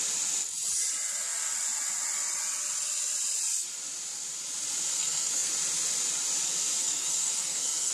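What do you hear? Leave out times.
Belt grinder running with a forged steel blade pressed against its abrasive belt: a steady, loud grinding hiss as the flat Scandinavian-grind bevels are ground.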